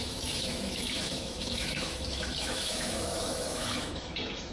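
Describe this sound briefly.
Water from a handheld shower sprayer running and splashing over hair into a shampoo basin, rinsing the hair.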